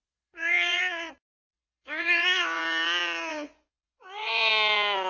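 Cat meowing: three separate drawn-out meows with dead silence between them. The last meow is long and still going at the end. A brief breathy noise fades out right at the start.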